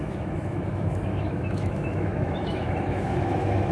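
Steady low rumble of background machinery or traffic that grows slightly louder, with a few faint clicks of crab shell being picked apart by hand.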